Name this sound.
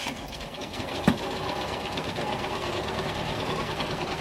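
van engine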